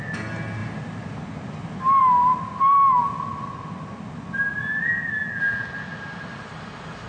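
A slow whistled tune from the film's soundtrack: two short, loud notes about two and three seconds in, then a longer, higher note that rises and falls.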